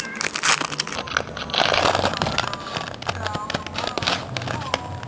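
Foil wrappers of 2007 Upper Deck Masterpieces card packs crinkling as they are handled, with a louder burst of crackling about one and a half seconds in, then quieter rustling.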